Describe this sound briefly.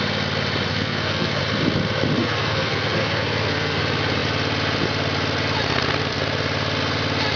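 Small engine of a remote-control mini loader running steadily and loudly, driving the hydraulics of an Augertorque 1200 post auger as it bores a hole into gravel ground.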